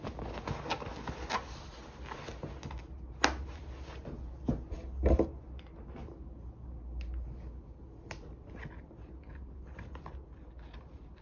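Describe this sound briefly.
Rustling cloth and canvas with scattered soft clicks and knocks as a laptop is packed into a canvas sleeve and a mouse into a small cotton drawstring pouch.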